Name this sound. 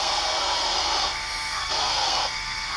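radio static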